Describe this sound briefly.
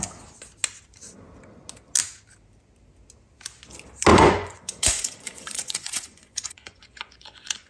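Small plastic clicks, knocks and rattles as AAA batteries are fitted into a Klein Tools RT250 outlet tester, its screw-down battery cover worked with a Phillips screwdriver.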